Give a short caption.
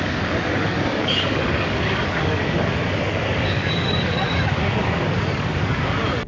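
Busy roadside ambience.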